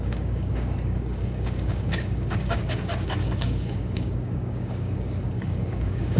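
Chef's knife cutting through a sweet onion and knocking lightly and irregularly on a plastic cutting board, over a steady low hum.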